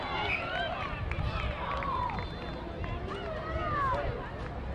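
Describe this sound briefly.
Several voices shouting and calling over one another during youth rugby play, from young players and spectators on the touchline.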